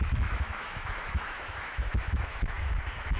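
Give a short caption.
Audience applauding, the clapping starting a moment in and holding steady.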